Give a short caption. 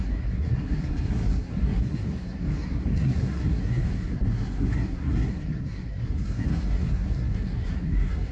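Moderus Alfa HF07DC low-floor tram running along its line, its wheels rumbling steadily on the rails.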